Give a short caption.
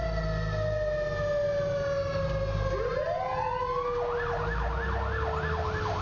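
Emergency vehicle sirens heard from inside a fire engine's cab over the low rumble of its engine.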